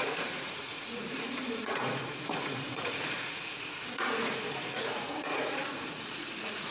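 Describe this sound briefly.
Mutton and potato pieces frying in oil in a kadai, with a steady sizzle, while a metal spoon stirs them and scrapes and clinks against the pan in irregular, repeated strokes.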